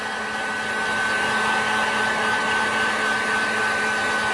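Handheld electric heat gun running steadily, blowing hot air onto the outside of a soft slab clay bowl to force-dry it to leather hard. It gives a rushing blow with a thin steady high whine, a little louder from about a second in.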